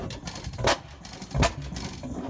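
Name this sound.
stationary engine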